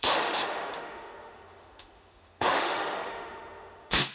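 Suppressed 300 AAC Blackout AR pistol with a 9-inch barrel and AAC 762-SDN-6 silencer, firing 147-grain supersonic factory rounds. There are three shots: the first two trail off in long echoes, and the loudest is a short, sharp crack just after four seconds in.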